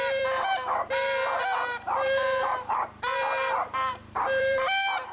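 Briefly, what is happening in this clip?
Several small trumpets played together in a rough tune of short held notes, with brief gaps between phrases.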